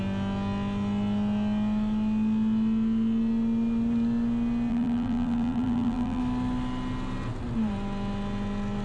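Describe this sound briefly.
Small hatchback's engine under hard throttle on a race track, heard from inside the cabin. The revs climb slowly through a gear.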